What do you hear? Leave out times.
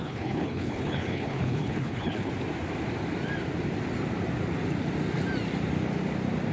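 A swollen, fast-flowing river in flood after heavy rain, its muddy water rushing past the bank: a steady, low rushing noise that holds an even level throughout.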